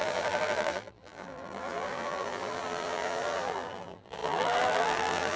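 Axial SCX10 III RC crawler's electric motor and gearbox whining under throttle, the pitch wavering with load. The whine drops out briefly twice, about a second in and again near four seconds, as the throttle is let off, then picks up again.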